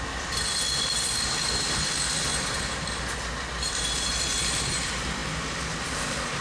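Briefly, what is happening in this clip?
Freight train of coal hopper cars rolling slowly on the rails, over the steady low rumble of diesel locomotives.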